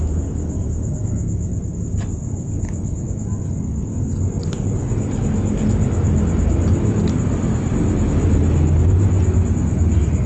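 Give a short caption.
Kittens crunching dry kibble and shuffling it about in a tray, small scattered clicks over a low rumble, with a steady high-pitched tone throughout.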